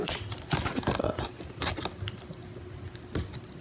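Fingernails picking and scratching at the plastic shrink-wrap on a Blu-ray case, trying to get it open: a few sharp clicks and crinkles, the loudest a little after three seconds in.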